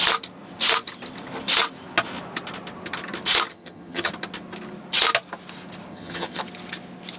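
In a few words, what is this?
bar clamp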